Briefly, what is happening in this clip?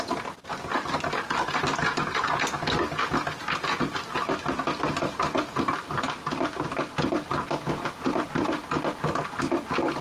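Rapid stirring of soap oils in a plastic measuring pitcher.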